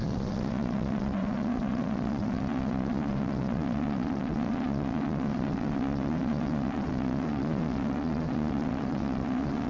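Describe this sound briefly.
Ducati Panigale V4's V4 engine running steadily under way.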